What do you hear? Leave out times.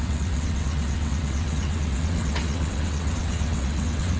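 Chevy one-ton van's engine idling steadily.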